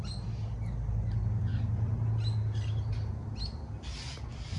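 Small birds chirping, short calls every second or so, over a steady low rumble.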